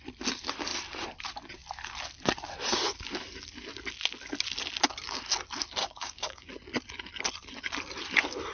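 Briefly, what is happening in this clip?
Close-up eating sounds of crunchy crumb-coated fried bread being bitten and chewed: many sharp, irregular crunches in quick succession.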